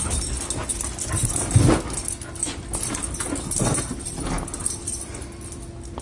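A dog whining a few times in short bursts, excited while chasing a laser pointer's dot.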